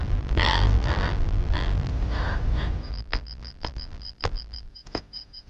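Young women sobbing and gasping in short, shaky breaths for about three seconds. Then crickets chirp in a rapid, even rhythm, with a few sharp clicks of footsteps on a stone path.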